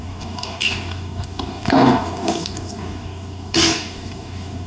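Steel hex sockets and a screwdriver blade being handled, giving a few sharp clicks and knocks. The loudest knock is about two seconds in, and another comes just before four seconds.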